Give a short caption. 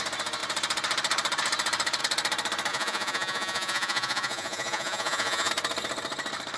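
Remote-controlled hydraulic breaker hammering concrete in a steady, rapid rattle.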